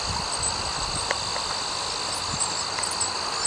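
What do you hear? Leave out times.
Steady, high insect chirring with a few faint, scattered thuds of a horse's hooves trotting on a soft dirt arena.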